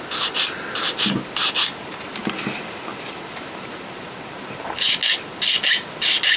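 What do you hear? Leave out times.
800-grit sanding stick rubbed in short back-and-forth strokes over an injection-moulded plastic kit fuselage half, smoothing away sprue-gate nubs and scratch marks.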